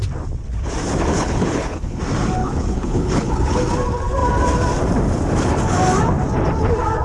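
Wind noise on the microphone of a hand-held action camera as a snowboard slides down packed snow, with the hiss of the board on the snow. Faint steady tones come in a few seconds in.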